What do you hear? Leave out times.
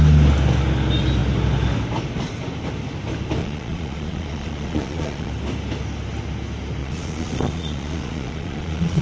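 Diesel passenger train running on the track: a steady low engine drone with wheels on rail. The drone swells briefly.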